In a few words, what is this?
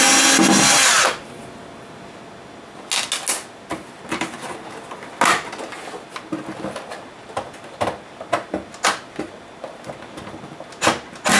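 power screwdriver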